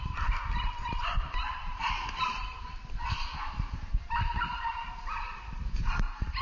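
A small dog barking repeatedly in high-pitched runs of yaps while running an agility course.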